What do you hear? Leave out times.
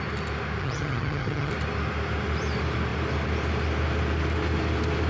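Diesel local train on the JR Dosan Line running past.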